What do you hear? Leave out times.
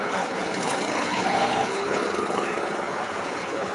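An engine running steadily, a continuous mechanical drone without change in pitch.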